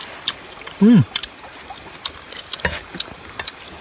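Eating sounds: chopsticks picking at grilled food on a banana leaf, with scattered sharp clicks and ticks. A short hummed 'mm' comes about a second in.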